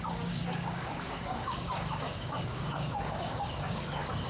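Poultry clucking: short calls repeated irregularly, starting about half a second in and coming more often toward the end.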